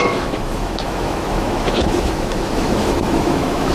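Cables being handled, with a few faint clicks about a second apart, over steady outdoor background noise with some wind on the microphone.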